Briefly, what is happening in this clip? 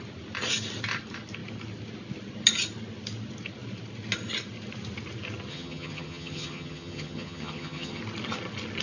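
Stainless-steel ladle stirring a simmering pot of sweet potato dessert, with irregular clinks and scrapes of metal against the pot.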